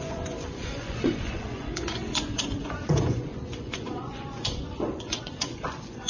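Scattered clicks and light knocks of a compression-tester hose and hand tools being handled on a bare V6 engine, with a sharper knock about three seconds in and another near the end.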